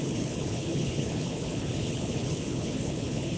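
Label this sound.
balloon burner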